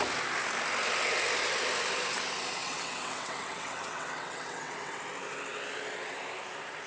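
A road vehicle passing close by: tyre and engine noise swells to a peak about a second in, then slowly fades as it goes away.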